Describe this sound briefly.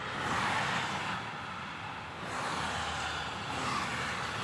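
Motorway traffic: tyre and engine noise of cars and a van driving past, swelling several times as vehicles pass.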